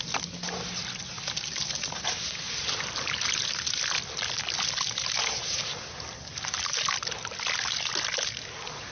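Hands sloshing and swirling wet sand and cement in water in a plastic basin: a run of splashing swishes, loudest in the second half.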